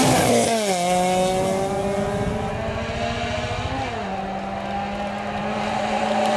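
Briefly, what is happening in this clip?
Fiat Seicento race car's four-cylinder engine revving hard through the gears, its pitch climbing and dropping back at gear changes several times.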